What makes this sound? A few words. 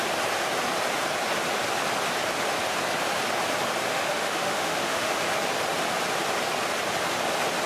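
river water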